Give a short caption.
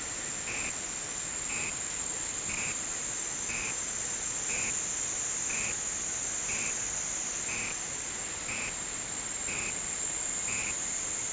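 A steady, high-pitched chorus of night insects.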